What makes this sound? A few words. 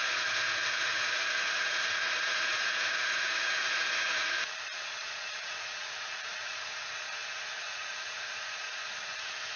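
heat gun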